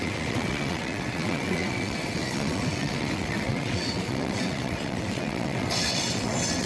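Goods train of loaded flat wagons rolling past on the rails: a steady rumble and rattle of wheels and couplings, with a brief high wheel screech about five and a half seconds in.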